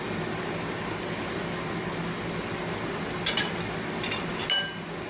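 Steady room hum, then metal spoons clinking against ceramic bowls a few times in the second half, one strike ringing briefly.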